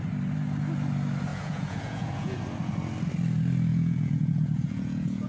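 An engine running steadily at a low, even pitch, swelling a little past the middle.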